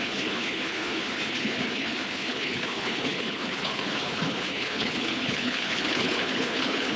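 Hornby OO-gauge model of the LMS Coronation-class locomotive hauling a rake of loaded freight wagons: a steady rushing clatter of small metal wheels running on the rails and over points, growing slightly louder as the train comes nearer.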